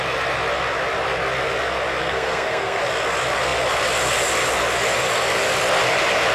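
C-130H Hercules taxiing with its four Allison T56 turboprop engines running: a steady propeller-and-turbine drone. It grows a little louder from about four seconds in, where a high turbine whine joins as the aircraft turns toward the listener.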